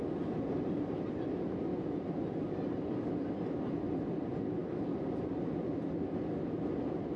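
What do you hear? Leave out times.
Jet airliner cabin noise in cruise flight: a steady, even drone of engines and rushing air heard from inside the cabin.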